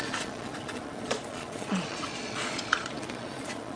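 Paper and small craft tools being handled on a tabletop: soft rustling with a few small, sharp clicks.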